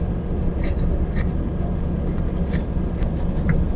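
Tissue paper wiping the plastic retaining ring of a trackball, heard as faint, scattered scratchy rustles and small ticks.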